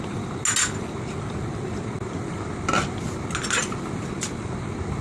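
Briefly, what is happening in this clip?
Steel spoon clinking against a stainless-steel food bowl.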